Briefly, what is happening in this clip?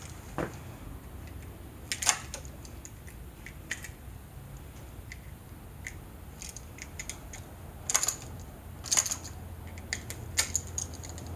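Small metal clicks and clinks from a screwdriver working at the terminal screws of a single-pole wall switch, getting cut wire scraps off the screws.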